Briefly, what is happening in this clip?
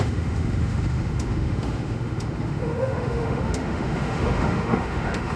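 Street-food grill stall ambience: a steady low rumble with voices in the background.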